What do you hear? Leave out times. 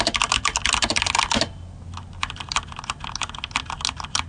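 ASUS ROG Falchion 65% mechanical keyboard with Cherry MX Red linear switches being typed on.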